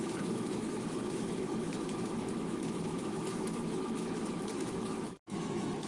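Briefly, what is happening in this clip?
Steady sizzle of fried rice cooking in a nonstick pan over a constant hum, with a light spatula tap now and then.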